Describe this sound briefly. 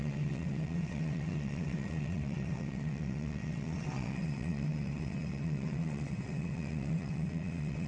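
Taiwan High Speed Rail 700T bullet train running at speed, heard from inside the passenger car: a steady low rumble with a faint, steady high whine.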